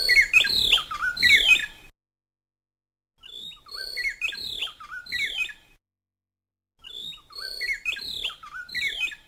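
Small bird chirping and twittering in three near-identical bursts of two to three seconds, with dead silence between them: the same birdsong recording played three times over.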